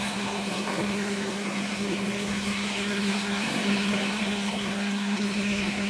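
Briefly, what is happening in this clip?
Xiaomi Mi Robot Vacuum running as it cleans a tiled floor: a steady hum with a constant low drone and an even hiss from its suction fan and brushes.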